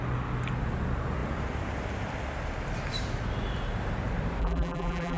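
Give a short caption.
Road traffic on a hill road: a steady hum of engines and tyres.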